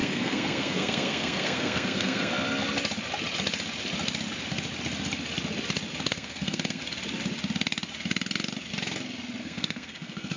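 Classic trials motorcycle engine running at low revs, its note rising and falling as the bike is picked down a muddy bank and along a shallow rocky stream. Sharp clicks and knocks come in the second half.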